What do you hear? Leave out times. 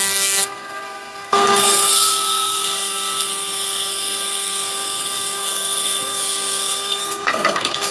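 Hitachi combination woodworking machine running with a steady high hum as a board feeds through its planer, the cutterhead shaving the wood.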